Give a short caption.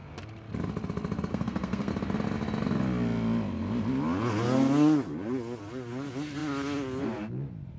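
Enduro dirt bike engines revving and accelerating across several shots.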